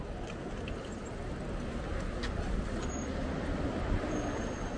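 City street traffic heard from a moving bicycle: a steady low rumble of passing vehicles, with a few light clicks and a brief faint high whine about three seconds in.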